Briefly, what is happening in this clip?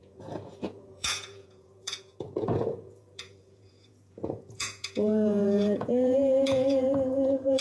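A metal spoon clinking and scraping against a glass baking dish in scattered sharp knocks while food is scooped out.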